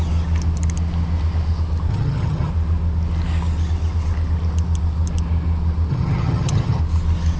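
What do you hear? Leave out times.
Steady low motor hum.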